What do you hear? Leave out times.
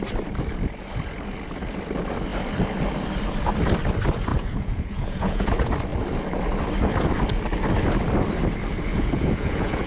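Specialized Turbo Levo electric mountain bike ridden over a rough dirt trail: tyres rumbling and the bike rattling over bumps, a steady noisy rumble with many small knocks throughout.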